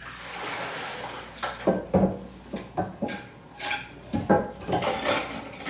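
Water running from a kitchen tap into the sink, then dishes clattering and clinking as they are washed by hand, with many sharp knocks of crockery against crockery and the sink.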